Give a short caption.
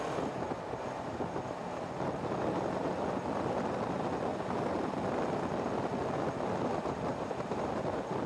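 Motorcycle engine accelerating hard.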